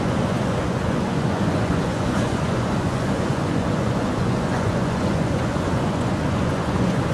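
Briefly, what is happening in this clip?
River rapids churning below a low dam, with water pouring over the spillway: a steady rushing noise that does not let up.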